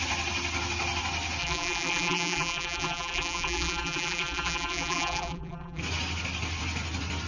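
Foley Belsaw M14 sawmill's 40-inch circular saw blade, driven off a farm tractor's PTO, spinning and ripping through a log, a steady whir and rasp over the drone of the tractor. The sound drops briefly about five and a half seconds in.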